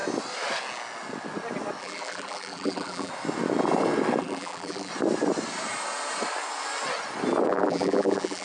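Walkera V120D02S electric micro RC helicopter flying at a distance, its high motor and rotor whine gliding up and down in pitch as the throttle changes. A person's voice is heard too, loudest about seven and a half seconds in.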